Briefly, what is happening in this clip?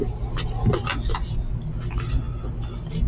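Cardboard trading cards being flipped through by hand, card stock sliding and flicking against card stock in faint, irregular soft clicks and rubs.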